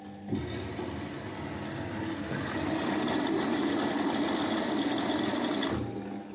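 Indesit front-loading washing machine taking in water: the inlet valve opens about half a second in and water sprays through the detergent drawer with a hiss that grows louder, then cuts off suddenly about six seconds in. A steady hum from the machine runs underneath.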